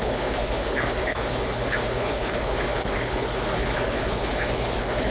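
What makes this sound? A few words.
aquarium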